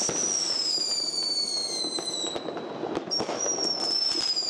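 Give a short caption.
New Year's Eve fireworks.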